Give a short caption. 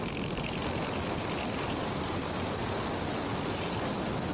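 Steady, loud rush of airflow over the microphone of a camera riding on a Multiplex Easy Glider RC model in flight.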